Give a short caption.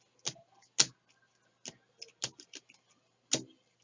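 Glossy baseball trading cards being flipped and slid against one another in the hands: a scattering of short, sharp clicks and snaps at irregular intervals.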